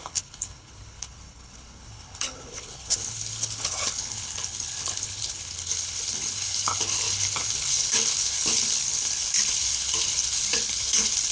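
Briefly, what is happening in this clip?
Food sizzling in a steel wok on a gas burner while a metal spatula scrapes and clicks against the pan.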